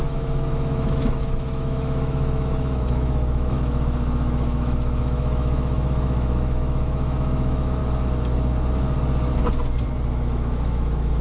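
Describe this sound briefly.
A vehicle's engine and road noise heard from inside the cab while driving: a steady low rumble with a faint engine drone whose pitch slowly rises and falls.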